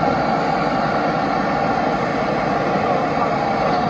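Steady, loud city street noise with vehicles running by.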